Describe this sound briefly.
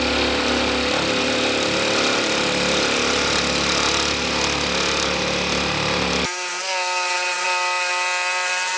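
Black & Decker jigsaw with a carbide-tipped blade cutting fiber-cement (Hardie board) siding: the motor's steady whine and the rasp of the blade through the cement board.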